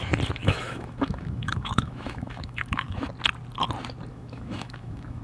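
Close-miked chewing and biting of food, with irregular wet mouth clicks and crackles right at the microphone. A steady low hum runs underneath.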